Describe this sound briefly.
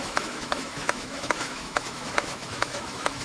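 Mountain bike rolling downhill over stone-slab paving.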